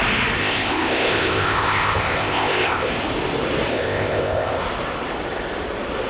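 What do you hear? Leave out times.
Boeing 737-800 jet engines (CFM56-7B turbofans) running as the airliner moves slowly along the runway.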